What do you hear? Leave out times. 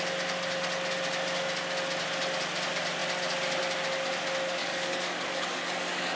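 Sperry New Holland Model 1880 self-propelled forage harvester running under load as it chops corn, a steady engine and machine drone.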